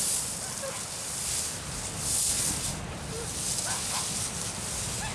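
Surf washing on a shingle beach, with wind rumbling on the microphone. A few faint short animal calls sound about four seconds in and again near the end.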